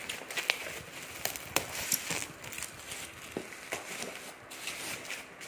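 Bubble wrap around a cardboard box rustling and crackling as it is gripped and pulled off, with irregular sharp crackles.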